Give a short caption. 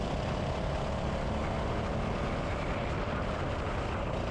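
Go-kart engine running at racing speed, its note wavering up and down, with heavy wind rumble on the driver's body-mounted camera.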